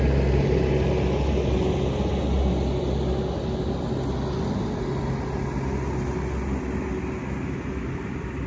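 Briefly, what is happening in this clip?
Bobcat T650 compact track loader's diesel engine running steadily, with a steady tone over the low engine sound. The sound changes abruptly a few times.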